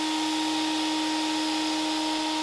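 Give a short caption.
Router spinning in a Festool CMS router table, a steady high whine, while a cherry workpiece taped to an MDF template is fed past a bearing-guided trim bit. The cut adds a rougher shaving sound that rises and dips as the wood is trimmed flush to the template.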